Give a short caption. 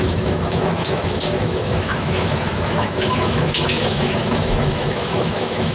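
Shower water running, a steady spray hiss, with a few sharp taps and splashes.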